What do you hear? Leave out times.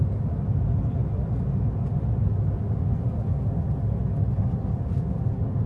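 Steady low rumble of cabin noise inside an Air Dolomiti Embraer 195 jet airliner climbing out after takeoff: the engines at climb power and the rush of air past the fuselage, even throughout.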